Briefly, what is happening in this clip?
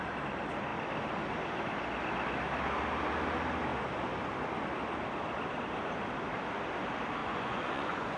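Steady background rumble of distant road traffic, even and unbroken throughout.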